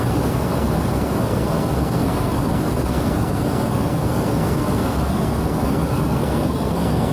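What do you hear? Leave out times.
Steady in-flight cabin noise of a Boeing 707-329C: the even drone of its Pratt & Whitney JT3D turbofans mixed with airflow rush, heavy in the low range and unchanging throughout.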